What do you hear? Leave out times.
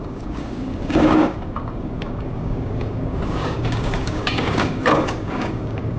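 Empty drink crates being handled.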